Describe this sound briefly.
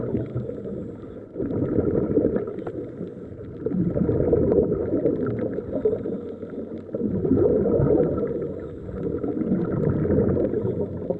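Scuba diver breathing through a regulator underwater.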